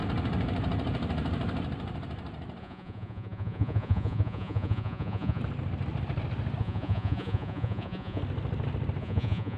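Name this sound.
boat engine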